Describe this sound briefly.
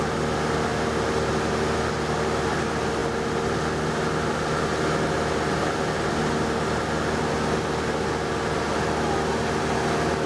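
Cessna Skyhawk's piston engine and propeller droning steadily in flight, heard from inside the cabin.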